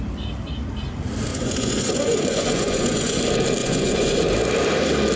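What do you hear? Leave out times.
Stick welding.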